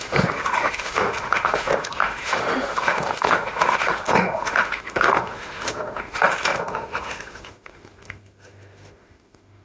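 Soaked pinto beans rubbed by hand in water in a plastic bowl to loosen their skins: water sloshing and beans rubbing and clicking against each other, going quiet about seven and a half seconds in.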